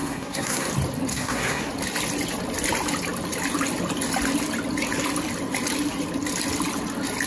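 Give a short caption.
Electrolux Turbo AquaJet LTA15 washing machine running its AquaJet water jets during the rinse, spraying recirculated water onto the laundry: continuous splashing and pouring water over a steady low hum, with frequent small splashes.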